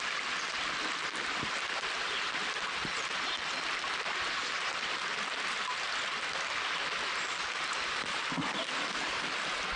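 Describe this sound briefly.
Light rain falling as a steady hiss, with scattered sharper drop ticks and a couple of louder knocks.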